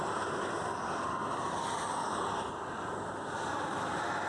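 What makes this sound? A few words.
van engine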